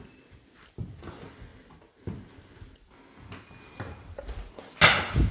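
A series of dull knocks and thuds, roughly a second apart, with the loudest and longest one about four and a half seconds in.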